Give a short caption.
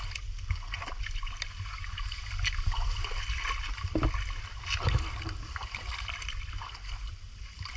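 Water splashing and sloshing around legs wading through shallow muddy swamp water, over a steady low rumble. A few sharp knocks come through.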